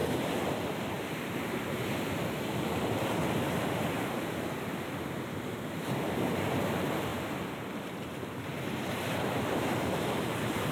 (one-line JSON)
{"title": "Roll forward wave, sandy beach, Russia, The White Sea. - Roll forward wave, sandy beach.", "date": "2015-06-21 23:50:00", "description": "Roll forward wave, sandy beach.\nНакат волны. Песчаный пляж.", "latitude": "63.91", "longitude": "36.93", "timezone": "Europe/Moscow"}